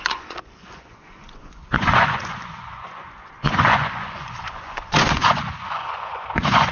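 Four shotgun shots in the field, about a second and a half apart, each trailing off in an echo. The third is the loudest.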